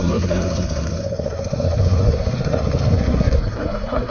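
Small fishing boat's motor running steadily under way, a fast even engine pulse over the rush of wind and splashing water. The sound changes abruptly near the end.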